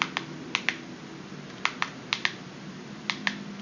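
Plastic navigation keys on a MyPhone My112 rugged feature phone clicking as they are pressed to scroll through its menus: about a dozen sharp clicks, many in quick pairs.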